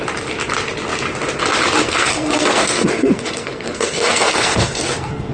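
Gift wrapping paper crinkling and tearing as a present is unwrapped by hand, in a run of short rips.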